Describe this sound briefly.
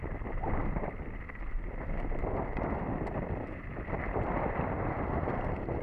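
Mountain bike ridden fast down a dirt singletrack, heard from a helmet-mounted camera: tyres rolling on dirt and loose stones and the bike rattling over bumps, with wind on the microphone.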